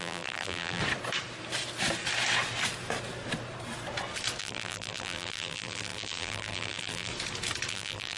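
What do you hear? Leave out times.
Plastic packaging and paper filler crinkling and rustling as items are packed into a cardboard box, over a steady low hum.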